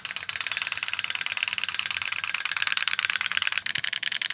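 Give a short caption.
Homemade candle-heated pop-pop boat made from a Coca-Cola can, puttering in a tub of water.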